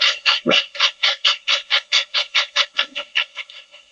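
Model steam locomotive's onboard sound system chuffing rapidly and evenly, about six or seven chuffs a second, fading away near the end as the engine coasts on high momentum with the throttle turned down.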